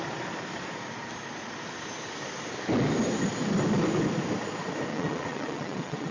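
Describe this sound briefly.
Heavy thunderstorm downpour: rain falling hard and steadily.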